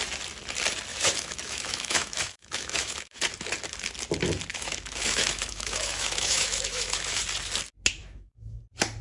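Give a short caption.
Plastic snack wrappers crinkling as packs of biscuits and wafers are handled and stacked, with a few sharper knocks as packs are set down. The crinkling breaks off briefly several times.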